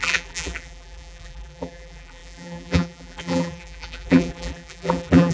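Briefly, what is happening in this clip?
Scattered clicks, knocks and rubbing as hands work the transformer and wiring out of a battery charger's metal case.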